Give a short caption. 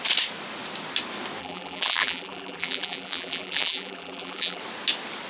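Olympus OM20 35mm film SLR being handled as its hinged back door is unlatched, swung open and shut again.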